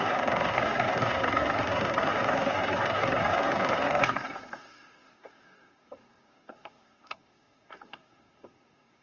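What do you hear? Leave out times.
Metal lathe running steadily with a hum and whine from its motor and gears while machining an edge of a copper plate held in the chuck.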